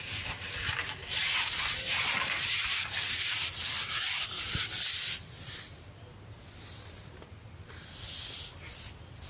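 Carbon fishing pole sliding through the hands and against a shirt sleeve as it is pushed out, a run of hissy rubbing strokes followed by a few shorter separate ones.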